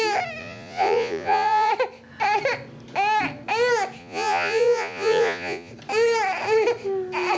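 Newborn baby crying in short, high-pitched wails, about two a second, with one longer wavering cry about one and a half seconds in.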